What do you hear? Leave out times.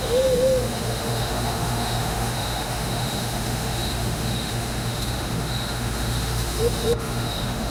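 Nature-sound feedback audio from an EEG headband's neurofeedback app: steady, rapid cricket-like chirping throughout.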